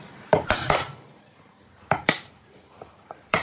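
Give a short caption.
Steel wood chisel chopping out a mortise between drilled holes in a board.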